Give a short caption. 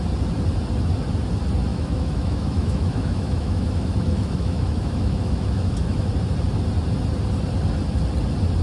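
Steady low rumble of cabin noise inside an Airbus A380 descending on approach, from the engines and the airflow over the fuselage, with a faint steady hum above it.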